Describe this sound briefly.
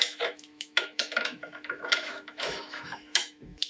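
Irregular metallic clanks, knocks and scrapes of a heavy steel machine vise and hold-down clamps being set down, slid and bolted onto the steel table of a homemade milling machine.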